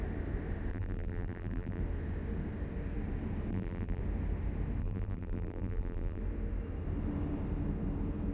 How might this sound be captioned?
Dark Scape Temple